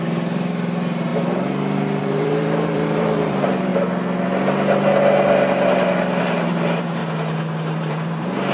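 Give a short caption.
Worked 351 V8 of a 1967 Mercury Cougar, heard from inside the cabin while accelerating away from a standstill.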